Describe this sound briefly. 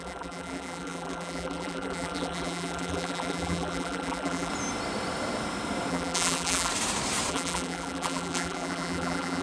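Thameslink Class 700 electric multiple unit (a Siemens Desiro City) moving at the platform.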